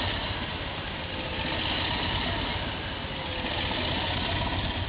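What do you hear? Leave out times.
Northern Ireland Railways 80 class diesel-electric multiple unit.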